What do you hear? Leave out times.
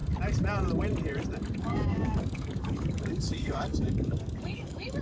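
Wind rumbling on the microphone, starting abruptly, with distant voices talking now and then.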